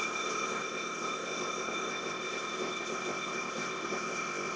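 Small electric motor of a turntable running steadily: a faint, even whine of several high tones over a low hum.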